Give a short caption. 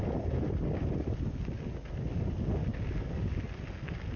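Wind buffeting the microphone: a loud, gusty low rumble that swells and falls throughout.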